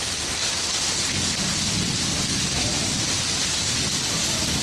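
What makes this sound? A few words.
rain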